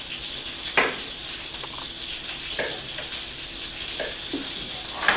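Chicken frying in a cast-iron skillet with a steady sizzle. A sharp knock comes about half a second in, and a few softer taps follow.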